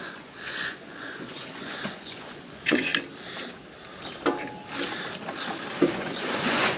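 Breathy hissing that comes and goes in puffs from the machine slowly pushing a front brake caliper piston back into its housing, with a few sharp clicks and knocks of metal handling partway through.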